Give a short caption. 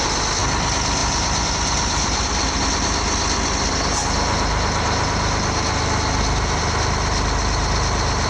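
Fire truck's engine running steadily with its fire pump engaged, with a steady high-pitched tone above it.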